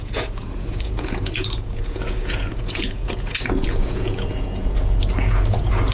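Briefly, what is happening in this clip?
Close-miked wet chewing of a mouthful of fish curry and rice.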